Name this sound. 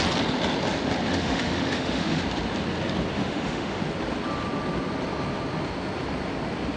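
model train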